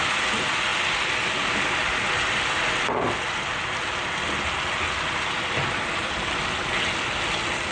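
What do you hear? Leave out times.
Blended tomato sizzling in hot oil with frying rice in a stainless steel pan, a steady loud hiss, stirred with a wooden spoon.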